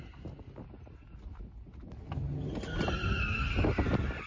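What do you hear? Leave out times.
Rear tyres of an Infiniti G35 coupe squealing as the car is swung into slides, over its V6 engine held at high revs, heard from inside the cabin. The squeal swells and fades in two long stretches.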